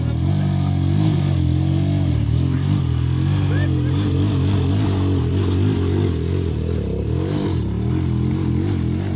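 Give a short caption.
Dirt bike engine running hard under load, its pitch wavering as the rider works the throttle to climb a steep, loose dirt slope. It gets steadily louder as the bike comes closer.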